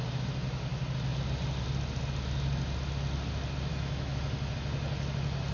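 A boat's engine running steadily under way, a deep, even drone heard from the lower deck, over the hiss of water and wind.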